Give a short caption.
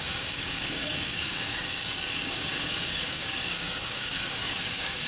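Steady hiss and running noise of a small steam locomotive hauling an open wagon along harbourside track, with a few faint clicks.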